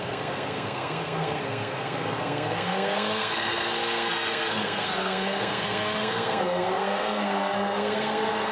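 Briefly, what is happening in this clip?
Group A race car's engine revving hard, its pitch climbing and falling again and again as the driver shifts and lifts through the cone chicanes.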